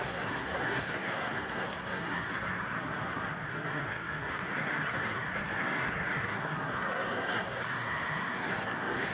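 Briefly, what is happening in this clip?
Fire hose nozzle stream spraying water onto burning debris: a steady, loud rushing hiss of water, with a low hum underneath.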